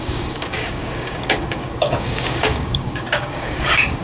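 Scattered light clicks and taps, about six in four seconds, from hands handling an Asus PCE-AX58BT Wi-Fi card and its connector cable, over a faint low hum.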